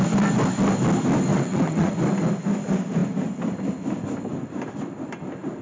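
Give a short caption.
Norfolk & Western steam locomotive No. 475's tender and a string of passenger coaches rolling past close by, wheels clacking over the rail joints.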